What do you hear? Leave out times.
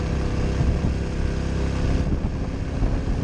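Honda Innova's single-cylinder 125 cc four-stroke engine pulling under load on a steep uphill climb.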